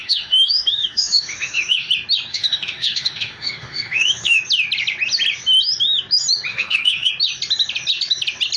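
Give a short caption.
Oriental magpie-robin (kacer) singing loudly and without a break: a fast, varied stream of high whistles, chirps and trills.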